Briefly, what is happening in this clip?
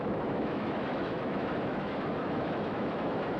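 Steelworks furnace and plant noise.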